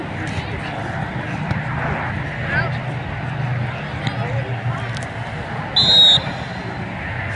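A referee's whistle gives one short, shrill blast about five and a half seconds in, the loudest sound, over a steady background of voices from the sideline and field.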